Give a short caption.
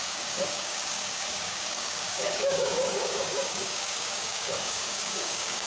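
Cashew pakoda frying in a pan of hot oil: a steady sizzle.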